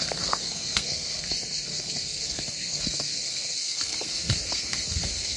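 A steady high-pitched chorus of cicadas in the summer trees, with footsteps on a concrete path and a few sharp ticks among them, the loudest about four seconds in.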